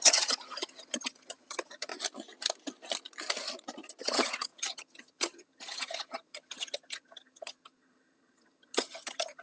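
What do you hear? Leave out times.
Paper takeout bag crinkling, rustling and tearing in a series of irregular crackles as a flaky, oily patty stuck to it is pulled free.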